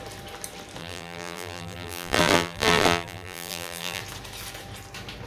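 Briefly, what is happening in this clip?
Wooden spatula stirring a thick cream sauce in a frying pan, mostly faint.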